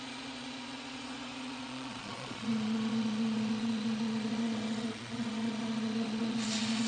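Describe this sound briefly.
RatRig V-Core 3.1 CoreXY 3D printer running a long bridging move.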